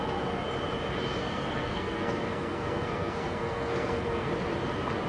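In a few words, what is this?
crane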